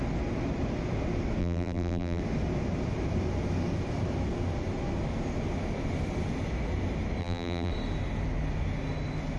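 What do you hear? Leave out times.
Cleveland RTA Red Line rapid-transit train arriving at an underground platform and stopping: a loud, steady rumble of wheels and traction gear.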